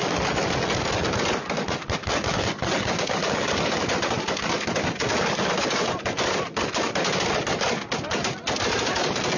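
Rapid automatic rifle fire close to the microphone, shots coming so fast and densely that they run together, with a brief let-up about nine and a half seconds in.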